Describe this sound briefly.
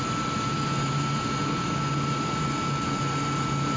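Atlas Copco GA11FF 11 kW direct-drive screw air compressor running steadily.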